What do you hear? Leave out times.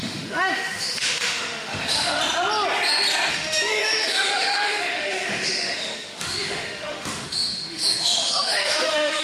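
Basketball game in a gymnasium: a basketball bouncing on the hardwood court, with players and spectators shouting and calling out, echoing around the hall.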